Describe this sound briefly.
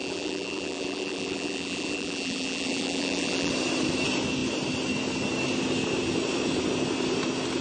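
Gas-fired crucible furnace burning: a steady rush of the burner flame with a faint steady hum.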